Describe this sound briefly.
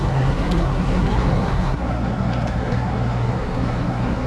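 A car driving at speed on a highway, heard from inside: a steady engine hum over road and wind noise. The engine's pitch shifts up or down a few times, as with gear changes.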